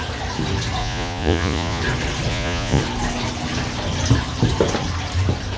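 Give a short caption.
Steady faint trickle and hiss of water from an aquarium filter.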